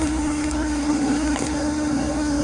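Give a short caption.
Eico HF-81 tube amplifier giving a loud, steady mains hum from its power transformer and speakers.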